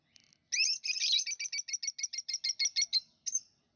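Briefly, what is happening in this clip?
Budgerigars chattering.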